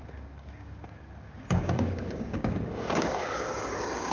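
Skateboard on concrete: a sharp clack as a board hits the ground about two seconds in, then wheels rolling close by with a gritty rumble, more clacks near the end.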